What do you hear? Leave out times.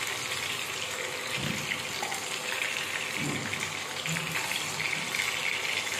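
Chicken pakoda pieces deep-frying in hot oil: a steady sizzle with a few faint knocks.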